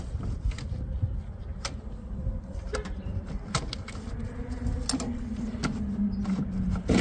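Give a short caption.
Irregular clicks, taps and rattles of hand tools and screws as the mini split's DC fan motor driver board is unscrewed and unmounted.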